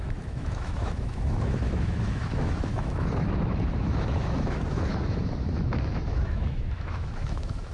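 Loud rushing wind buffeting a skier's camera microphone at speed, with the hiss of skis running over groomed snow.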